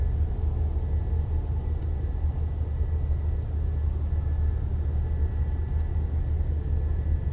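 Steady low machinery rumble from an airliner being de-iced, with a faint, steady high-pitched whine above it.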